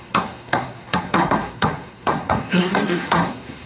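Chalk writing on a blackboard: about a dozen quick, sharp taps and clicks as the chalk strikes and scratches out letters.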